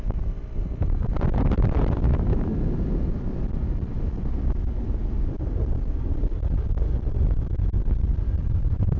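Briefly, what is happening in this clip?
Heavy wind buffeting a camera microphone on a moving motor scooter, over the scooter's engine running along the road.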